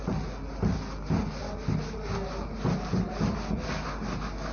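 Whiteboard being wiped clean by hand: a rapid series of rubbing strokes across the board, about two a second, erasing marker writing.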